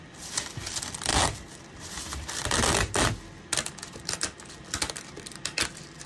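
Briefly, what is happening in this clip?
3D-printed plastic tetrahedron chainmail fabric pressed, squeezed and rubbed by hand, its many small interlocked plastic links clicking and clattering irregularly.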